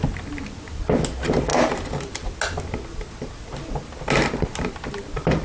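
Irregular clicks and light knocks of hard plastic as the opened Turnigy 9X transmitter case is handled and the wiring connector inside is worked loose from the main board.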